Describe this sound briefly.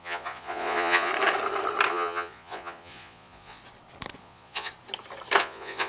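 A battery-powered toy drill whirring in a few short bursts as it drives plastic bolts in and out, among sharp clicks and clatter of plastic toy parts being handled.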